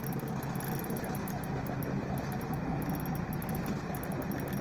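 Boat engine running steadily at low revs, a constant low hum under a haze of wash, with faint irregular high-pitched ticks over it.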